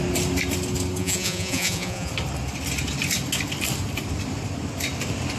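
Level crossing barrier rising, its hinged metal lattice skirt rattling and clinking in many irregular light clicks over a steady low hum.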